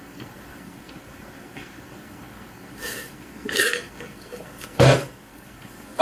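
A woman burps once, short and loud, about four and a half seconds in, after sipping a drink through a straw. A couple of softer sounds come a second or two before it.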